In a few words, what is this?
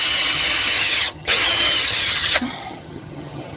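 drill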